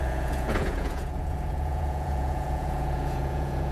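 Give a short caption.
Hyundai mini excavator's diesel engine running steadily while the bucket digs into a dirt bank.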